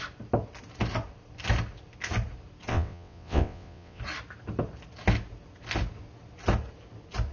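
Chef's knife slicing green chili peppers on a plastic cutting board: a steady run of blade knocks against the board, about three cuts every two seconds.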